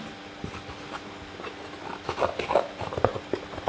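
Scissors snipping and handling moulded-pulp egg-box cardboard: a faint, irregular run of small clicks and crackles.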